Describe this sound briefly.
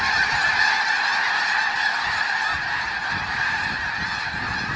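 A very large flock of snow geese calling all at once: a dense, steady chorus of high-pitched honks.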